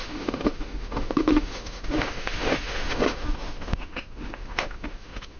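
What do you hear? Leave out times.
Close-up chewing and crunching of crisp gluten-free pizza crust, picked up by a clip-on microphone on the eater's shirt.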